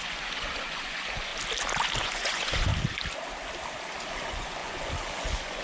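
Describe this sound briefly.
Shallow creek water running and trickling steadily.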